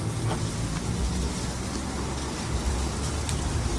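Steady low hum with an even hiss behind it, the background noise of a street food stall, with a few faint clicks.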